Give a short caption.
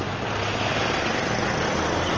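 Road traffic noise with a vehicle engine running close by.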